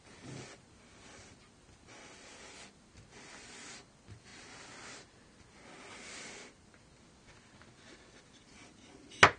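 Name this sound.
scraping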